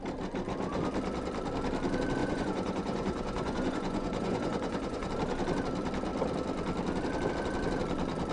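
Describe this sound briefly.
Computerized embroidery machine stitching free-standing lace.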